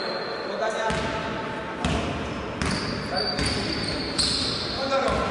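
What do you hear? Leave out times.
A basketball bouncing on a gym floor during play, with players' shouts and calls. Both echo in the hall.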